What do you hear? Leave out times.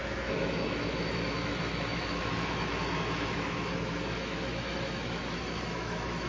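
Water-damage drying equipment running with a steady fan hum and a constant tone: a Phoenix commercial dehumidifier blowing dry air through a plastic lay-flat duct up into the attic.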